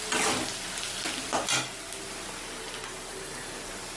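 A metal spatula scrapes and knocks against a kadhai several times in the first two seconds while stirring an onion and spice masala. After that comes the steady sizzle of the masala frying in oil.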